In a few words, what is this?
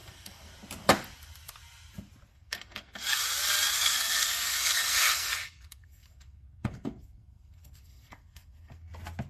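power driver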